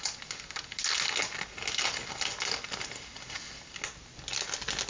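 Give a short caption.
Crinkling and rustling of plastic packaging being handled, in irregular bursts, the sound of fly-tying material being taken out of its packet.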